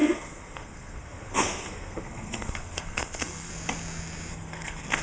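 Part-Bengal kitten's claws catching and dragging on fabric curtains as it climbs them: a run of light, scratchy clicks and rustles. A short falling vocal sound at the very start is the loudest moment.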